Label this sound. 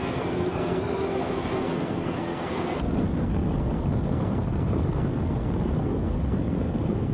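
helicopter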